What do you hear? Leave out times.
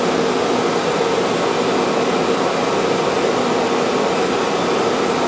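Steady whir of cooling fans in a cellular equipment room, with a faint hum at a few fixed pitches that does not change.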